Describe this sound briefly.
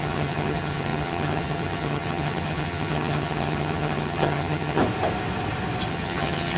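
Steady mechanical hum with several even tones, with a few faint clicks of a silicone spatula against a glass baking dish as cream is spread.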